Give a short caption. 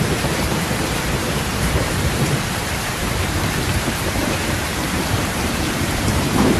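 Heavy rain falling steadily, with several low rolls of thunder swelling up through it.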